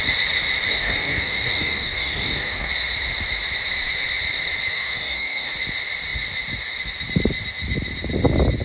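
Insects shrilling steadily: a high, continuous drone with a fine rapid pulse. A few low thuds and rumbles come in near the end.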